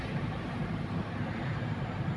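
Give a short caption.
Truck engine running steadily under way, with road noise, heard from inside the cab.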